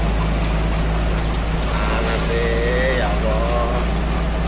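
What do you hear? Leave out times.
Steady low drone of a truck's engine and road noise, heard from inside the cab while cruising, with brief indistinct voices now and then.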